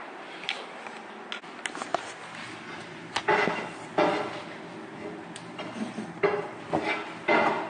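Kitchen clatter: a pan and utensils being handled at the stove, in irregular bursts that grow louder about three seconds in. Scattered sharp clicks and knocks come first as the phone is handled and set down on the counter.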